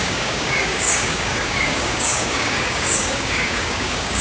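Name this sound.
chirp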